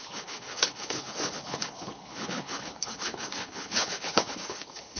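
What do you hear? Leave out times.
A blade scraping and cutting through the clear plastic wrap and packing tape on a cardboard box, with the film crinkling and rustling under the hand in a dense run of irregular crackles.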